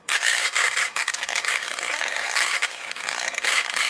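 Electric engraver buzzing as its tool tip digs lead and other deposits out from inside an aviation spark plug. It starts about a quarter second in.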